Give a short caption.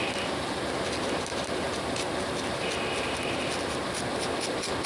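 Plastic fine-tooth comb scratching a dandruff-flaked scalp between braids, right at the microphone.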